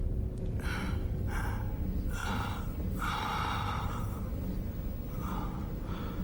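A man breathing hard in short, sharp gasps, about six in a row, as he comes to with his wrists bound, over a low steady rumble.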